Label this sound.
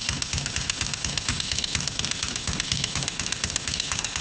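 percussion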